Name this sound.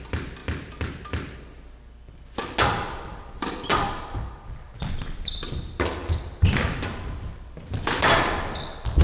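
squash game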